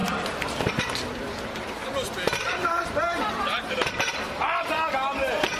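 Men's voices calling out encouragement over crowd chatter, with a few sharp knocks.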